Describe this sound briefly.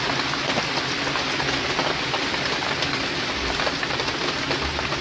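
Steady hiss scattered with many small sharp ticks, with a faint low hum underneath.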